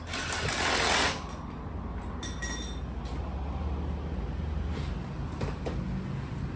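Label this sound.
impact wrench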